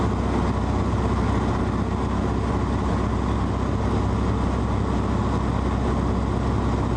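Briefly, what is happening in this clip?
Grumman Ag-Cat crop-duster's engine running steadily: a loud, continuous drone with a strong low hum.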